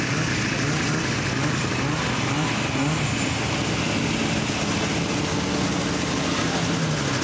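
Snowmobile engines running, a steady low drone whose pitch wavers and rises slightly a few times, over a constant rushing noise.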